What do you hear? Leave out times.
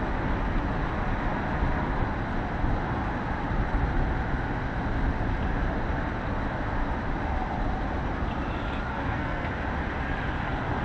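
Distant sirens of a responding fire engine and ambulance wailing in slow rises and falls over steady road traffic noise.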